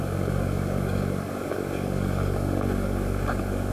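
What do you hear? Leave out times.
A steady low hum.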